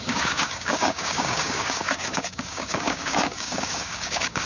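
Hands mixing dampened fishing groundbait in a plastic bowl: a busy, irregular rustling and scraping of crumbly mix against the bowl.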